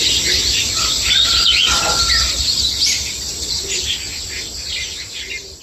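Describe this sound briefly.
A dawn chorus of many birds chirping and singing at once.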